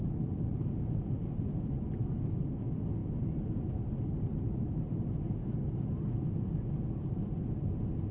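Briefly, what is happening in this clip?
Steady cabin noise of a Boeing 777-300ER in cruise flight: a loud, even, low rumble.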